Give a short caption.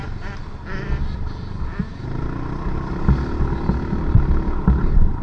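Motocross dirt bike engine running and revving, heard from a camera on board, with repeated low knocks as the bike rides over the rough, churned dirt track.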